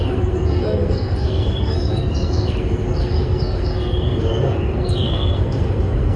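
Repeated short, high bird-like chirps, several sliding downward in pitch, over a steady low hum of the station.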